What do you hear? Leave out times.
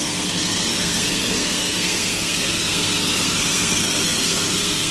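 Compressed-air underbody coating (Schutz) gun spraying with a steady hiss over the steady hum of an air compressor.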